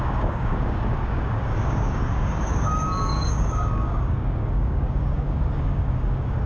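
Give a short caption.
Steady road noise of a car driving at highway speed: a low rumble of tyres and wind.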